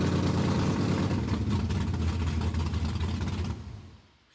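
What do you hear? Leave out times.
1969 Chevelle's engine running steadily and loudly with an even firing pulse.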